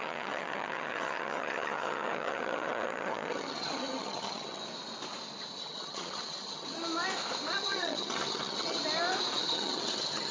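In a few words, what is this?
model train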